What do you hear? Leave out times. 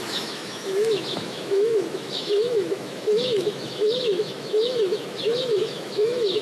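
Birds singing.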